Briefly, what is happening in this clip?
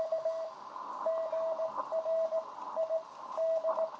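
Morse code (CW) from another amateur station received on a shortwave transceiver: a single steady mid-pitched tone keyed in dots and dashes over a hiss of band noise, carrying the signal report and grid locator of the contact.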